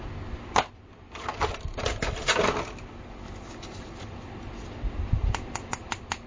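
Hard plastic action figures and a clear plastic blister tray handled by hand: a sharp click about a second in, a stretch of plastic crinkling, then a quick run of light clicks near the end.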